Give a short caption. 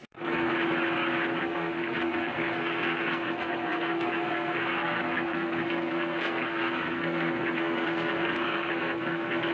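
Small motor-driven drum mixer of the cement-mixer kind running with shrimp feed tumbling inside: a steady motor hum under a constant rushing rattle.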